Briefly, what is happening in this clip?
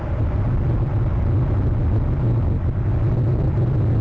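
Steady, loud, low roar of wind and breaking surf, with no distinct events or calls standing out.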